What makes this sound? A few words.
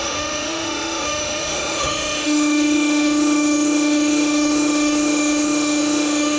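hydraulic baler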